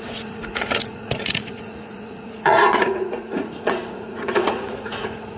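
Light metallic clinks and knocks as a new abrasive cut-off wheel is fitted onto a chop saw's spindle, the loudest knock about two and a half seconds in with a brief ring.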